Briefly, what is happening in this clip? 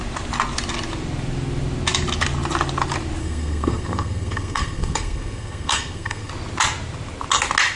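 Hard plastic toy car being handled in the hands: a scattered run of light plastic clicks and taps.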